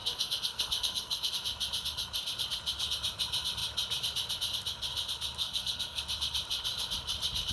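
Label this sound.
steam locomotive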